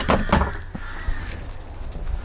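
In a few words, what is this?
crow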